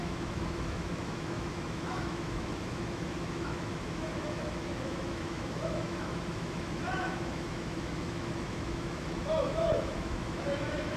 Medan Gopeng, Ipoh, Perak, Malaysia - drone log 22/02/2013
Ipoh bus terminal
(zoom h2, build in mic)
22 February 2013